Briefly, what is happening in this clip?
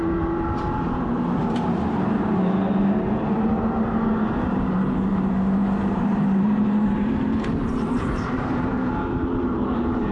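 Piped-in engine sound from a speaker behind a go-kart's seat, its pitch rising and falling continually with the throttle.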